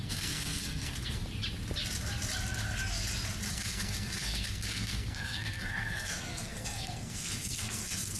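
A rooster crowing faintly, twice: a short crow about two and a half seconds in and a longer one about five and a half seconds in, over a low steady background hum.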